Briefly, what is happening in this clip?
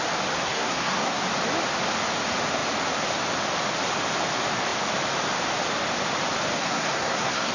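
Steady rushing of flowing river water, an even hiss with no breaks.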